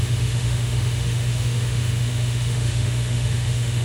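A steady low hum with a hiss over it.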